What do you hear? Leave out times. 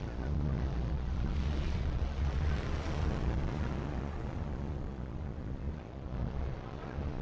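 Sea surf washing against rocks, with wind buffeting the microphone in a steady low rumble.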